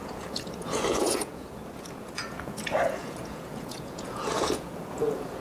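A person slurping crab-meat soup with shark fin from a spoon: three short slurps, the loudest about a second in, with a light click between them.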